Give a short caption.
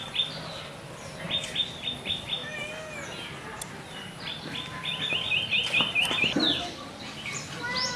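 Birds chirping.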